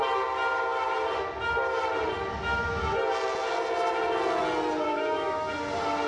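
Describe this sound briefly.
Diesel locomotive air horn sounding a chord in a run of long blasts, the last one sliding down in pitch as the train goes by, over the low rumble of the passing train.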